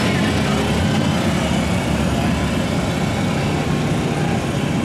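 A large engine idling steadily.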